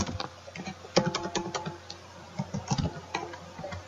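Computer keyboard being typed on: irregular keystroke clicks with short pauses between them.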